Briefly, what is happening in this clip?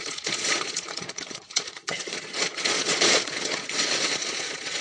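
Plastic mailer bag crinkling and rustling without a break, with many small crackles, as it is handled and pulled open.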